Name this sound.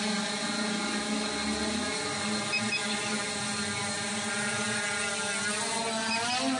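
drone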